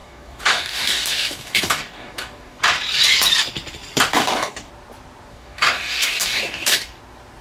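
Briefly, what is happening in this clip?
Die-cast Hot Wheels cars sent one at a time from a plastic starting gate and rattling down the plastic track.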